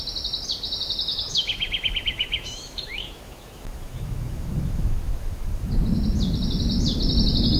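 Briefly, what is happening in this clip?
A songbird singing three phrases, each a run of rapid trilled notes stepping up and down in pitch.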